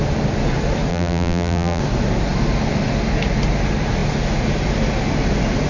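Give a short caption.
Steady hum and hiss of a standing WAP-7 electric locomotive's blowers and auxiliary machinery running close by.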